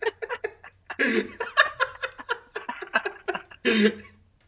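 Two men laughing hard in rapid, breathy bursts and snickers, with a brief lull about a second in and a last loud burst near four seconds.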